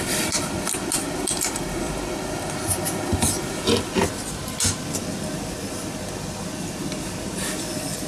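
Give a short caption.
Small metal and plastic parts of a diecast toy Jeep handled and fitted together by hand, with a small tool.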